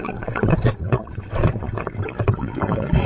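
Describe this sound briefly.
Air bubbles gurgling and bubbling underwater, recorded by a submerged camera.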